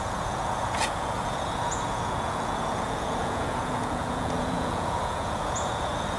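Outdoor woodland background: a steady low rumble with a thin, steady high drone above it, three faint short high chirps and one sharp click a little under a second in.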